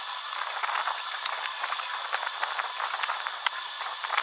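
Small plastic building bricks being handled and fitted together: scattered light clicks and rattles over a faint steady hiss.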